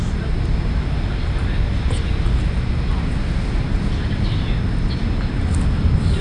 Hukou Station, Hukou Township - Train traveling through
Train traveling through, At the station platform